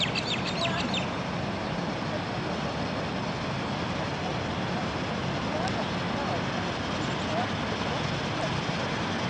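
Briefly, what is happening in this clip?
NZR Ja class 4-8-2 steam locomotive Ja 1275 and its carriages rolling slowly into the station, a steady low rumble and hiss.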